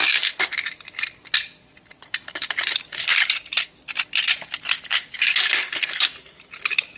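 Plastic parts of a Delta Runner Zord toy clicking and clattering as it is transformed by hand into another mode: irregular sharp clicks and snaps in small clusters.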